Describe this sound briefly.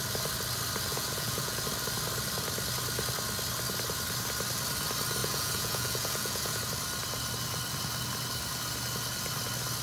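Commercial bowl-lift stand mixer running steadily, its wire whisk beating egg whites and sugar in a stainless steel bowl toward stiff peaks.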